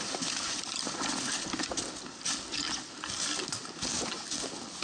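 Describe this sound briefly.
Footsteps crunching through dry leaf litter, with trekking poles striking the ground and twigs brushing past, in an irregular walking rhythm.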